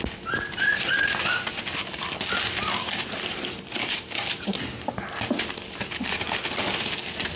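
Border collie puppies scrambling over newspaper: rustling paper and small pattering clicks of paws. There is a sharp click about a third of half a second in, and a few short high squeaks about half a second in.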